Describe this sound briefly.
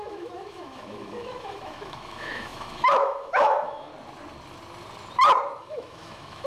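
Dogs barking during play.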